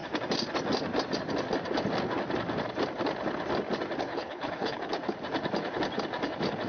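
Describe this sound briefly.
Summer toboggan sled running down its slide track: a steady rumbling with frequent rattling clicks throughout.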